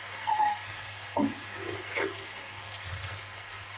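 Spatula stirring wilting gongura leaves in a kadai: a few short scrapes and knocks against the pan over a low steady hum.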